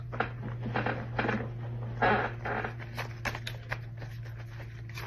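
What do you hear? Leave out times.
A deck of tarot cards being shuffled by hand.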